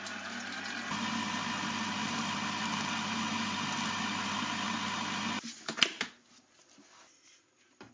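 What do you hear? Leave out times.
Monsieur Cuisine Plus food processor's motor driving its whisk attachment at speed 4, whipping egg whites.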